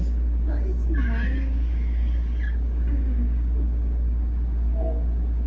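A steady low hum, with faint, soft speech over it a few times.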